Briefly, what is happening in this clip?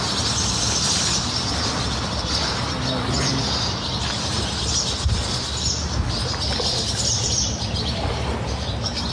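Many small birds chirping continuously, high-pitched and busy, over a low steady background rush, with a few short low knocks.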